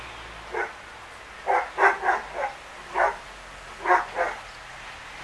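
Dog barking: about eight short barks in irregular groups, starting about half a second in.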